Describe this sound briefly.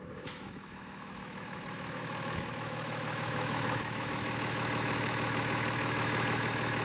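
Cummins ISC 350 hp inline-six diesel idling steadily, heard up close at the open hood.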